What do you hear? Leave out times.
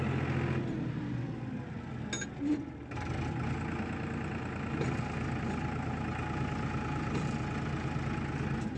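Farmtrac 42 HP tractor's diesel engine running at a steady speed.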